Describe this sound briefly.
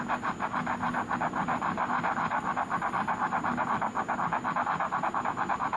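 Glass pen nib scratching rapidly back and forth on a paper swatch card as ink is scribbled in to fill a swatch.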